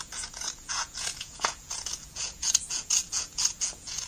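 Scissors cutting paper along a folded crease: a quick run of short snips, several a second.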